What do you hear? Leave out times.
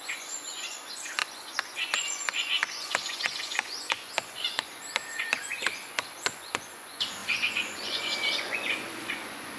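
Outdoor daytime ambience of many birds chirping and singing in quick, short calls over a steady high insect drone.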